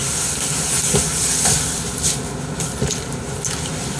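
Metal spoon scooping fried rice in a stainless steel bowl, with a few light clinks and scrapes of spoon on metal spread through.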